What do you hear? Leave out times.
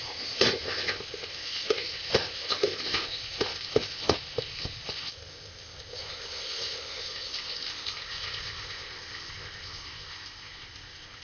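A metal spoon stirs and scrapes a sizzling onion-tomato masala in an aluminium pot, clinking against the pot's sides many times.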